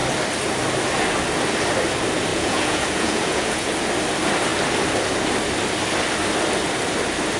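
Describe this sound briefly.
AEG 50750 dishwasher running its programme: a steady rushing of water sprayed inside the tub.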